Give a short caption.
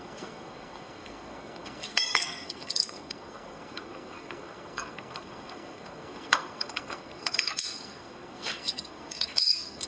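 Metal tools and small steel parts clinking and clattering as they are handled: sharp, ringing knocks in short clusters, with quieter stretches between.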